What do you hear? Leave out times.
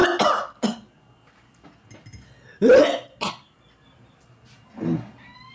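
A young man coughing and clearing his throat in a string of short, loud bursts.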